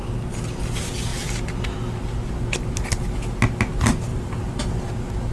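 A few soft clicks and taps from hands handling a clear plastic card holder and a small cardboard pack box, mostly in the second half, over a low steady hum.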